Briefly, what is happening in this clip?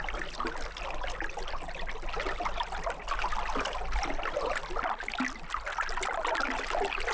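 Shallow stream running and trickling over stones, a steady babble of open water.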